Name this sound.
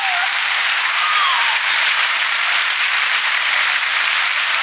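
audience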